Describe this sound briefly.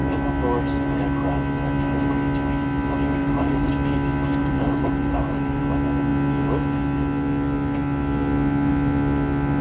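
Airbus A320-214's CFM56 turbofan engines heard from inside the cabin during the climb after takeoff: a loud, steady drone with a strong low hum and several steady tones over a low rumble.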